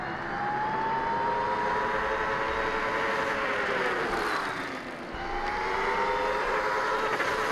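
Electric dirt bike's QS138 motor whining under way. The whine rises in pitch as the bike accelerates, drops away about halfway through, then comes back and climbs again, over a rushing noise.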